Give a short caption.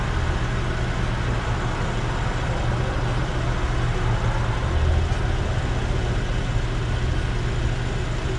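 A car engine idling with a steady low hum.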